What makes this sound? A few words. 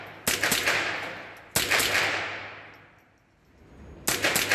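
rifle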